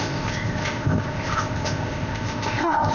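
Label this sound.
handling noise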